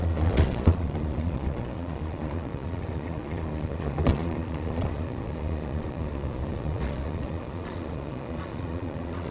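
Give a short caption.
Western Star rear-loader garbage truck's diesel engine running under the Pak Mor body's hydraulics, revving up in repeated swells as a cart is tipped into the hopper and the packer blade cycles.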